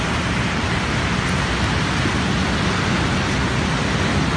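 Steady wind noise on the microphone with ocean surf behind it, a rumbling hiss heaviest in the low end.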